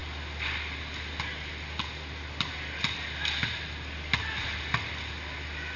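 Volleyballs being hit in play: a string of short, sharp slaps every half second or so, echoing in a large hall over a steady low hum.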